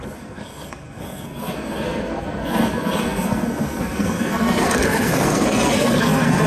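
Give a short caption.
ARRMA 6S brushless RC truck driving over gravel.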